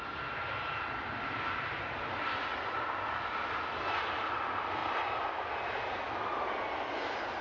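Jet airliner engines running: a steady rushing noise with a faint whine that slowly drops in pitch, swelling through the middle and easing off near the end.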